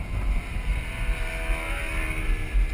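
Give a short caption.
Engine of a radio-controlled model airplane flying high overhead, a distant steady drone whose pitch bends up and back down as it manoeuvres. Low wind rumble on the microphone underneath.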